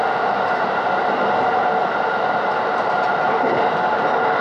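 An electric multiple-unit train running at speed, heard from inside the carriage: steady running noise with a held whine of several tones. A brief clack about three and a half seconds in is the loudest moment.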